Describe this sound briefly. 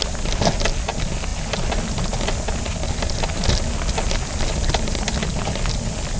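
Mountain bike rolling along a dirt singletrack: a steady low rumble of tyres and riding noise, with frequent small rattles and clicks as the bike goes over bumps.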